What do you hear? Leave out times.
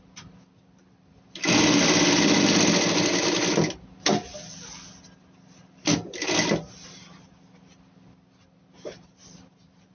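Industrial lockstitch sewing machine stitching fabric in three short runs.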